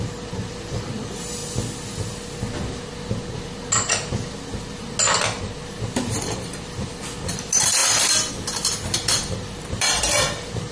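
Glass bowls and kitchen utensils clinking and clattering as they are handled: a few sharp clinks, with a burst of clattering about two-thirds of the way through, over a faint steady hum.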